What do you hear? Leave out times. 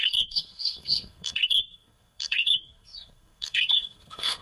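Caged ashy tailorbird (prenjak merah) calling in quick runs of sharp, high chips, the aggressive calling of a bird roused to fight.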